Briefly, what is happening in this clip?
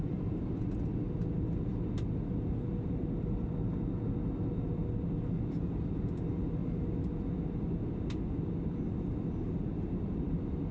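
Jet airliner cabin noise at cruise, heard from a window seat: a steady rumble of turbofan engines and airflow with a faint steady hum.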